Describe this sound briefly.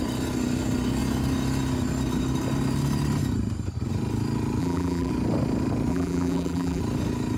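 Old Honda four-wheel-drive ATV's single-cylinder four-stroke engine running at a steady speed while riding.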